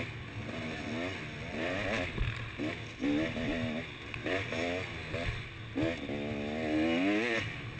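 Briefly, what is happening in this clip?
KTM off-road dirt bike engine revving up and down over and over as the rider works the throttle through gear changes.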